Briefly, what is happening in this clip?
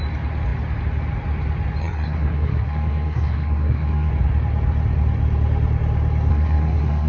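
A narrowboat's diesel engine running steadily as the boat cruises at low speed.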